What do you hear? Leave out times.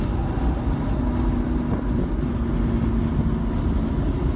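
Car engine heard from inside the cabin during a fast track lap, its revs repeatedly climbing and dropping through gear changes and braking, over steady road and wind noise.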